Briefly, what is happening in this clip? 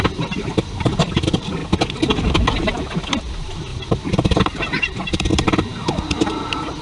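A meat cleaver chopping turkey on a wooden cutting board: irregular sharp knocks, some much harder than others.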